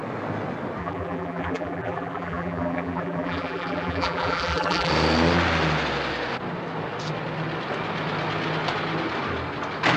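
A taxi's engine draws near and pulls up, loudest about halfway through, then runs at a steady idle, over a constant hiss of street noise.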